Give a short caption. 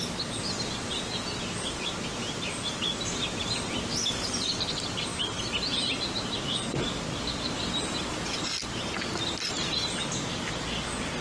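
Outdoor ambience with small birds chirping on and off in the background.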